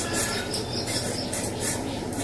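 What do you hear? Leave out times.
Small birds chirping again and again in the background, with quick dry clicks from a knife slicing potato and a steady low hum underneath.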